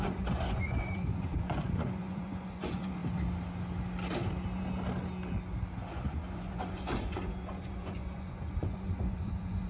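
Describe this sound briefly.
Split-body rear-loading garbage truck running with a steady hum while its cart tipper and hopper are worked, with repeated irregular clanks and bangs as wheeled trash carts are tipped and knocked against the hopper.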